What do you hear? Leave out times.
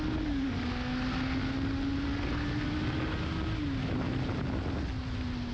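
2005 Kawasaki Z750's inline-four engine through a full carbon exhaust with the dB killer removed, heard from the bike while riding. The revs rise and fall with each upshift, settling between bends.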